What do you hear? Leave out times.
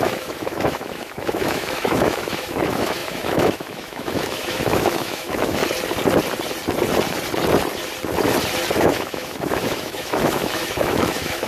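Miele G 2225 SCi dishwasher mid-wash, heard from inside the tub: jets of water from the spray arms pelting the walls, racks and camera in a dense, uneven splashing, with a faint steady hum underneath.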